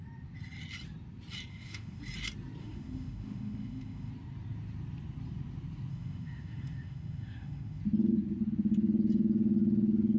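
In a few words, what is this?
vehicle engine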